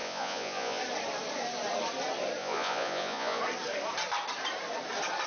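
Vegetables and fried rice sizzling on a hot teppanyaki griddle, with a metal spatula scraping and clicking against the steel plate as the food is stirred.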